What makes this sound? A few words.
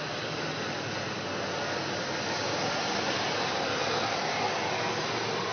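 rain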